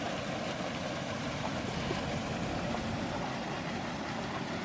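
Steady rushing of a shallow river running over stones, with a lurcher splashing as it wades and paws at the riverbed.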